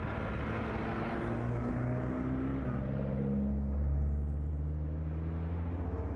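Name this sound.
car engine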